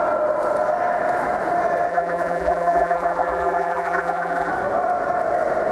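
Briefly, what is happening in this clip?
Crowd of spectators shouting and cheering, many voices overlapping in a steady din inside an indoor pool hall.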